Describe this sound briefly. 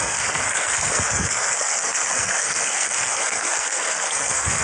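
Water from a tubewell discharge pipe gushing into an irrigation channel with a steady, even rush.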